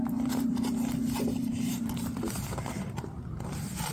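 Light rustling and crinkling of plastic wrap and a cardboard box being handled, with small clicks. A steady low hum runs under it and stops a little past halfway through.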